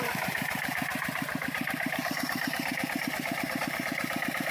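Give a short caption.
Single-cylinder diesel engine of a Kubota RT120 walking tractor running with a fast, even chugging as it pulls through mud and water.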